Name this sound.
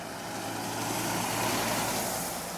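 truck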